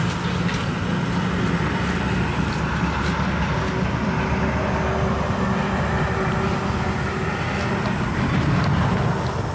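Small step-through motorcycle engine idling steadily, swelling briefly louder about eight and a half seconds in.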